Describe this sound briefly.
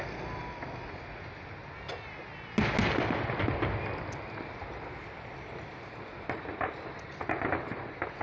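Aerial fireworks display: shells bursting in sharp bangs with crackling in between.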